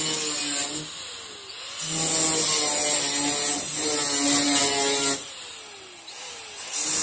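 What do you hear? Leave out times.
Makita angle grinder with a cutting disc cutting steel plate: the motor's whine dips and recovers as the disc bites, with short pauses where it winds down in pitch.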